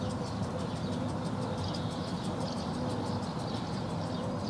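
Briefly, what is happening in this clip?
Swallows and house martins twittering in short, scattered high chirps over a steady background rumble of distant traffic.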